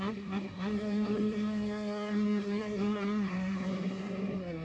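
Two-stroke motocross bike engine: pulsing revs for about the first second, then held steady at high revs, dropping a little in pitch about three and a half seconds in.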